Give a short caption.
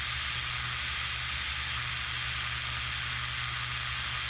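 Beechcraft BE33 Bonanza/Debonair's flat-six piston engine and propeller droning steadily in low-level flight, under a loud rush of wind over a camera mounted beneath the wing.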